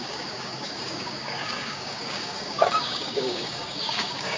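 Steady high-pitched insect drone, with a short squeak about three seconds in and a fainter one just after.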